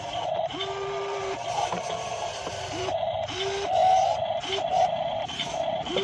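Small electric gear motors of an RC model Kobelco SK200 excavator whirring in short spells, starting and stopping over and over as the upper body swings and the boom and arm are raised. A higher motor whine rises and holds briefly each time it starts.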